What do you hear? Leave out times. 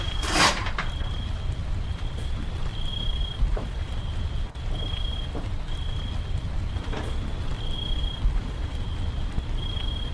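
Steady low rumble and hiss of background noise.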